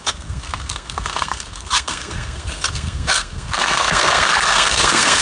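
Banana leaves and the fibrous banana stem tearing and rustling as a long pole tool hooks and pulls at them. There are scattered snaps at first, then a louder, dense crackling tear for the last two seconds or so as the stem gives way.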